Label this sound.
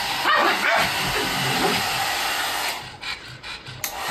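dog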